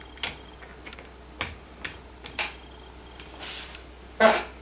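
Small clicks of metal shims and bearing wheels being slid onto bolts and set against a carriage plate, with a louder clack about four and a half seconds in.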